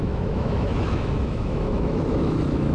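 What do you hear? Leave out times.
Yamaha Aerox 155 scooter's single-cylinder engine running steadily at cruising speed, under a heavy rush of riding wind on the microphone.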